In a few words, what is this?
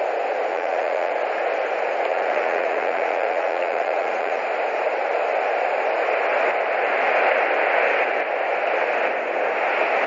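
hiss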